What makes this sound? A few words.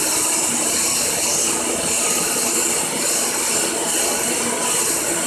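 airbrush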